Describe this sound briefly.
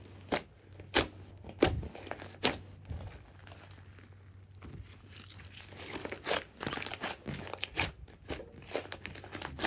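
Glossy slime mixed with small foam beads being squished and kneaded by hand: irregular wet crackling and popping, with a few short pauses.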